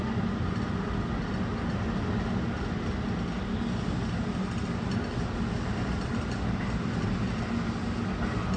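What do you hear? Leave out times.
Running noise heard inside the cabin of a JR West Special Rapid electric commuter train at speed: a steady low rumble of wheels on rail, with a faint high whine and a few sharp clicks.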